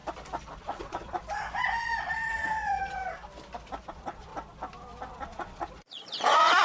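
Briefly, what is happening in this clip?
A flock of hens clucking and calling, with chicks peeping over them.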